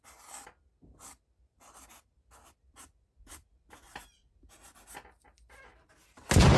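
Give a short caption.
Black felt-tip marker writing on a cardboard shoe box: a run of short, scratchy strokes with brief gaps between them.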